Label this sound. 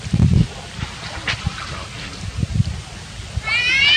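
monkey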